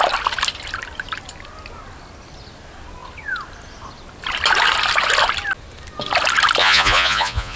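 Water splashing and dribbling in a steel basin as hands rinse pieces of cut fish. It comes in three bouts: a short splash at the start, then longer splashing about four seconds in and again about five and a half seconds in.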